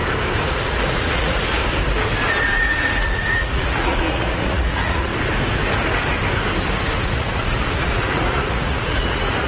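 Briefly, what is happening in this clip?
Loaded freight tank cars rolling past.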